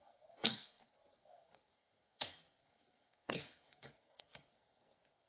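Poker chips clacking as they are stacked and set down by hand: a sharp clack about half a second in, two more at about two and a half and three and a half seconds, then a few lighter clicks just after.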